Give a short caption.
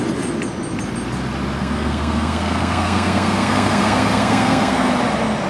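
Large farm tractor's engine running steadily as it drives closer, growing gradually louder.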